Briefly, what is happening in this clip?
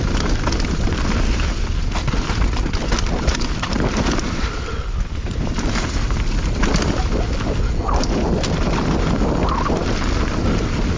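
Wind buffeting the camera microphone as a mountain bike descends a trail at speed, with a constant low rumble and frequent short clatters and knocks from the bike rattling over rough ground.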